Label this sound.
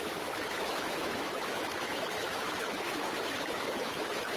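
stream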